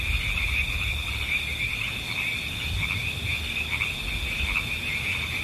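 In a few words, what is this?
frogs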